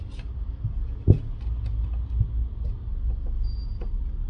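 Handling noises from prying a phone's glass back cover with a suction cup and a thin metal pry tool: scattered small clicks and taps, one louder knock about a second in, and two brief high squeaks.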